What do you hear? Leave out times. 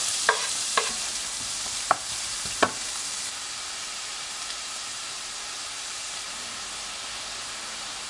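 Food frying in oil in a stainless steel pan: a light sizzle with occasional clicks as boiled eggs fry.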